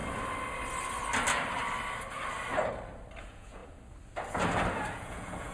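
Massey Ferguson 1745 round baler's mesh wrap system being run into the mesh feed position: a steady mechanical whir, with a faint tone over the first two seconds and a few clunks.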